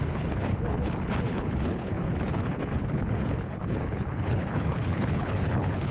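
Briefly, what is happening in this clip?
Wind buffeting the microphone on the deck of a moving cargo barge, mixed with the steady running of its engine and the wash of rough water along the hull.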